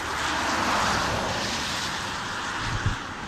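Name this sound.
jet airliner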